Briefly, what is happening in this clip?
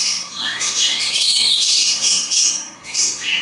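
Lovebirds chirping: a steady stream of short, shrill, high-pitched chirps and chatter, in quick groups with brief pauses between them.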